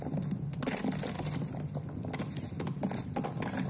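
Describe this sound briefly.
Continuous rattling and clinking.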